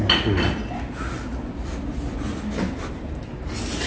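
Someone eating noodles: a slurp near the end over the low hum of a restaurant, and a short knock or click about a third of a second in.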